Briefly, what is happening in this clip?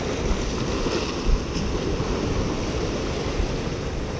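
Ocean surf washing and breaking against the rocks of a granite jetty, with wind buffeting the microphone.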